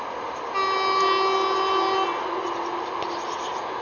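TEP70BS diesel locomotive sounding its horn: a chord of several steady notes for about a second and a half, then a single slightly lower note held for about another second and a half before it stops.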